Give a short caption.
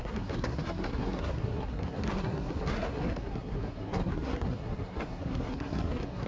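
Passenger train running at speed, heard from an open carriage window: a steady rumble of the coaches' wheels on the rails with wind buffeting the microphone.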